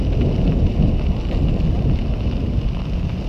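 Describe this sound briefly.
Wind buffeting the microphone of a camera carried on a moving bicycle, a loud uneven low rumble, with a faint steady hiss higher up.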